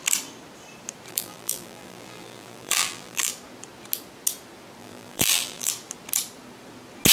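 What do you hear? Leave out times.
New England Firearms R92 .22 LR revolver dry-fired double action on spent casings: a series of sharp metallic clicks and snaps as the trigger is pulled and the hammer falls.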